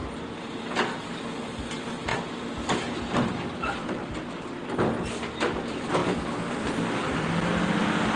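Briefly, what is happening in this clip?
Automated side-loader garbage truck running at the curb while its hydraulic arm grabs, lifts and tips wheeled bins, with repeated sharp bangs and knocks of the bins and arm.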